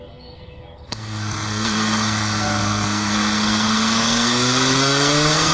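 Yamaha XSR900 motorcycle's three-cylinder engine pulling under acceleration, cutting in suddenly about a second in. Its pitch rises steadily for about five seconds as the revs climb.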